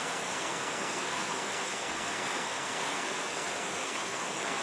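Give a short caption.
Rows of bobbin braiding machines running together, braiding drawstring cord.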